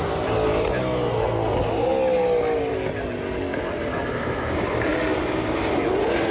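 A pack of historic touring race cars driving past at speed, several engines overlapping, their notes rising and falling in pitch as the cars change gear and go by.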